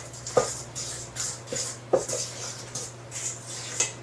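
Fork stirring wet biscuit dough in a stainless steel mixing bowl: soft, repeated scraping strokes with a few light clicks of the fork against the metal.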